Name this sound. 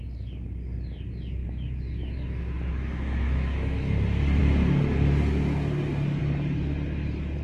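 bird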